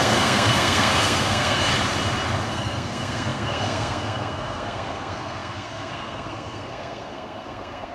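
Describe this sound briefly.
Twin-engine business jet's rear-mounted turbofans at takeoff power. A high whine, rising slightly in pitch, sits over the engine roar.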